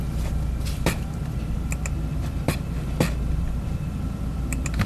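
Several sharp computer mouse clicks, spaced unevenly, over a steady low hum.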